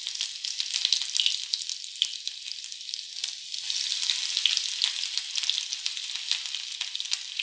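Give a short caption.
Chopped ginger, garlic and green chilli sizzling and crackling in hot oil in a steel kadhai.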